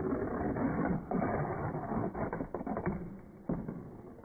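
Glass marble rolling along a cardboard marble-run track, the sound slowed down with slow-motion footage: a rough rolling rumble for the first couple of seconds, then several sharp clicks in the second half as it knocks along the cardboard.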